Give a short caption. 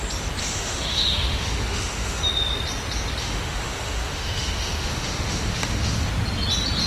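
Woodland birds calling and singing: short chirps and whistles, with a fast, high, ticking trill repeating through much of it, over a steady low rumble.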